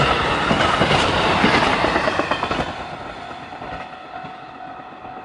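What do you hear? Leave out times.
JR Hokkaido KiHa 183 series diesel express train passing at speed.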